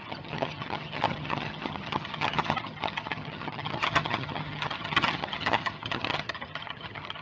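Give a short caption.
A horse at a walk pulling a light buggy: hoof clip-clops mixed with a dense, continuous wooden clatter and rattle from the buggy, swelling louder now and then.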